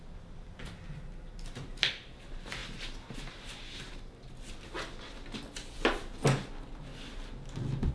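Scattered clicks, knocks and rustles of a person moving about a small room and handling things, the sharpest knock a little past halfway and a dull thump near the end, over a faint steady low hum.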